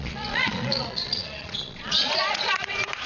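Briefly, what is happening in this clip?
Basketball game sounds on a hardwood court: spectators talking over a basketball bouncing.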